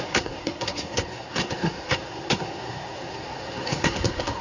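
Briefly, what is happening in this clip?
Vinyl wrap film crackling in irregular sharp clicks and ticks as it is pressed and smoothed onto a car hood by fingers and a plastic squeegee.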